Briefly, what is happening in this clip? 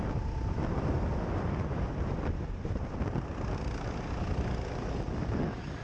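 Rental go-kart engines idling in a row, a steady low rumble.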